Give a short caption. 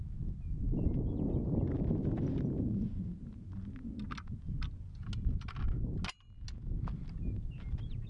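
A rifle being handled and set up on a shooting rest.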